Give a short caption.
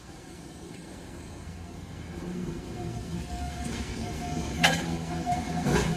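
Randen high-floor tram running on the rails: a steady low rumble of wheels and motors.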